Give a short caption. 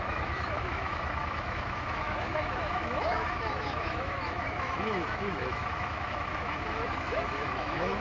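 Diesel engine of a Star fire truck running at low speed as it rolls slowly past close by, a steady low rumble. Voices of onlookers chatter over it.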